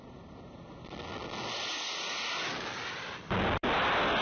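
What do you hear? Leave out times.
Warship's missile launch: the booster of a ship-launched missile firing off a cruiser's deck launcher, a very loud rushing roar with heavy low rumble.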